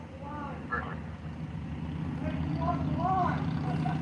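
A vehicle engine running with a low, steady hum that grows gradually louder, heard from inside a car, with faint voices in the background.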